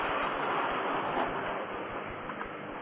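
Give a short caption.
Komatsu hydraulic excavator demolishing a building: its engine runs under a loud, constant rush of noise.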